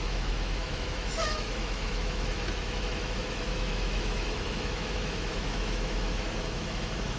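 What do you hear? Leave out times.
Semi-truck diesel engine idling, a steady low rumble heard from inside the cab, with a few short sharp high sounds scattered through it.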